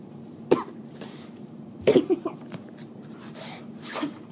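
A child coughing into a tissue held over his mouth, in three short bouts: about a second in, around two seconds in with several quick coughs, and again near the end.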